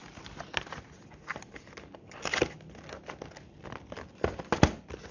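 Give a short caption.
Hands rustling and handling packs of stickers and their packaging: irregular crinkling with many small taps and clicks, and a few louder knocks.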